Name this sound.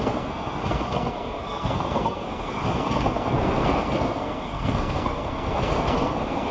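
train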